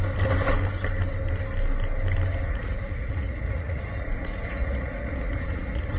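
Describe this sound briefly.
Ford Sierra Cosworth 4x4 rally car heard from inside, its turbocharged 2.0-litre four-cylinder engine running hard on a gravel stage, with tyre and gravel noise under a steady low drone that changes little in pitch.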